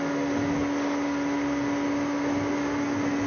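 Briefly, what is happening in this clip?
Blendtec high-speed blenders running and liquefying green juice ingredients: a steady motor whine with the churn of the jars.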